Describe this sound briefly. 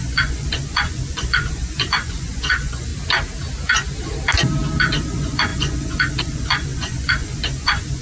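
Old German Kienzle spring-driven pendulum wall clock ticking faintly, a steady, evenly spaced tick-tock from its escapement.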